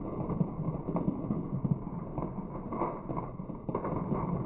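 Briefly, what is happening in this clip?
Steady low road and tyre noise picked up under a moving car driving on a snowy, slushy road, with a few short clicks and crunches.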